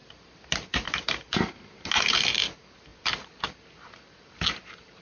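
Small clicks and snaps of a Thunderbolt NVMe drive enclosure's case being pried open by hand, with a louder scraping slide about two seconds in as the lid comes away, then a few light taps as the two halves are handled.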